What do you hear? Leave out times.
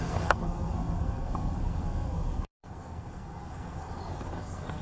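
Low wind rumble on the microphone in three stretches, split by two brief dropouts.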